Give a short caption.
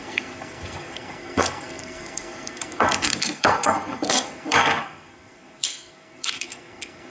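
Metal parts of a car's aluminium accessory-belt tensioner clinking and scraping as they are handled and worked apart by hand: irregular sharp clicks and clinks.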